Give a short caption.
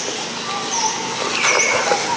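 Outdoor bird ambience: repeated short high chirps and a few falling whistled calls over a steady background hiss.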